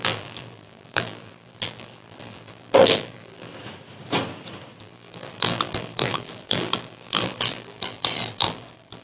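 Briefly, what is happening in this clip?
Irregular light clicks and taps from painting materials being handled: a brush tapping against a small paint cup and small bottles on newspaper.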